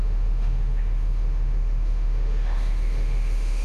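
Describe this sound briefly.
Diesel truck engine idling: a loud, steady low rumble.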